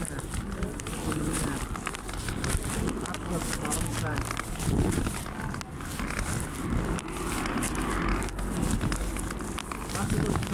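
Indistinct voices, with scattered clicks throughout.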